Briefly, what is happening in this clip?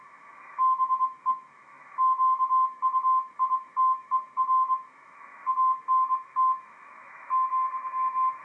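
Morse code (CW) signal heard through an amateur radio receiver in SSB mode: a single tone near 1 kHz keyed in dits and dahs at about 20 words a minute, over band hiss limited by the receiver's passband.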